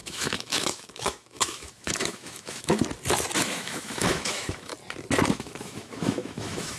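Cardboard shipping box being worked open by hand: irregular rips, scrapes and crinkles of cardboard, tape and packing paper.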